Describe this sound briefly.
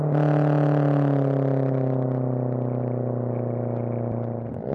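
Mazdaspeed 6's turbocharged 2.3-litre four-cylinder running loud through a catless downpipe and a resonator-only single-exit exhaust.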